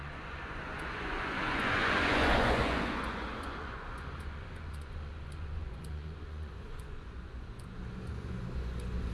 田洋村, Minsheng Rd., Baozhong Township - Small village
Traffic sound, Taiwan's famous late singer's hometown(Teng Li-Chun)
1 March 2017, ~13:00